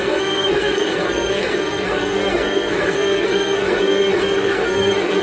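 Desktop 3D printer printing: its stepper motors give a steady hum, with short high tones repeating evenly several times a second as the print head moves.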